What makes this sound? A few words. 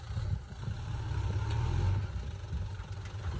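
diesel engine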